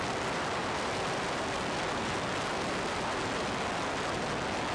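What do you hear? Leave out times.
Loud steady rush of wind over a camera mounted in the cockpit of a Durafly T-28 radio-controlled model plane in flight.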